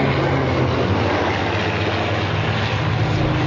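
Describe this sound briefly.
Several racing trucks' turbodiesel engines running hard on a circuit, a steady drone whose notes step up and down in pitch as the trucks accelerate and shift.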